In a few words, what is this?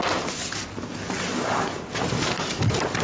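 door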